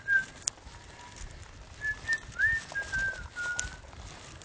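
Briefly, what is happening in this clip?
A man whistling a short tune in clear held notes with small slides, in three phrases, with a few sharp clicks between them.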